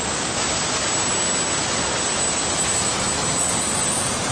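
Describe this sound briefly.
Homemade gas turbine jet engine running loud, a jet roar with a high turbine whine on top.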